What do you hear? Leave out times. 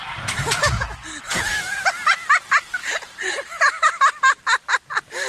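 A small boat sliding down a water-slide ramp with a rising rush and rumble.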